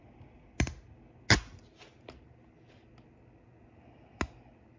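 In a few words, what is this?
plastic cams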